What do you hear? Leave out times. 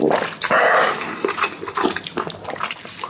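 Close-miked eating of spicy ramen noodles: wet chewing and smacking clicks.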